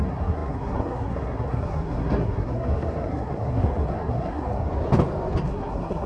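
Ghost train car rumbling and clattering along its track, with a faint steady whine and two sharp knocks, one about halfway through and one near the end.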